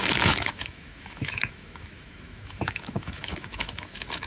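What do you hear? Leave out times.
Clear plastic bag crinkling and rustling as it is handled and pulled away from a small plastic figure, in bursts.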